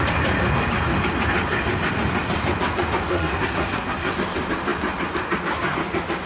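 Japan National Railways Class C12 steam tank locomotive working uphill as it draws away, its steady rhythmic beat fading into the distance.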